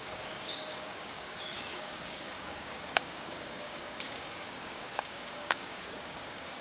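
A Ratonero Bodeguero Andaluz terrier nosing through dry leaves and twigs: faint rustling with a few sharp crackles and twig snaps, the loudest a little before halfway. Under it runs a steady faint outdoor hiss, with a faint high chirp about half a second in.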